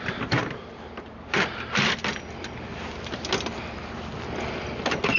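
Metal ironing board frame knocking and rattling as it is turned over and its legs are folded: a few separate clanks, then a louder burst of clattering near the end.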